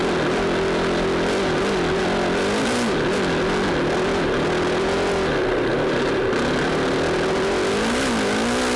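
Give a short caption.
Dirt bike engine heard from on board while riding a trail.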